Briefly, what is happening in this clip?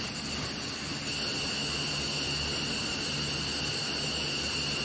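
An F-15C Eagle's twin Pratt & Whitney F100 turbofan engines running on the ground at idle, with the engines kept turning through a hot refuel: a steady jet roar with a high whine of two held tones.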